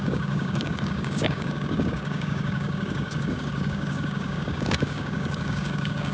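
Small outboard motor, the boat's 5 hp four-stroke Yamaha, running steadily at low speed as an even hum. A single sharp click about four and a half seconds in.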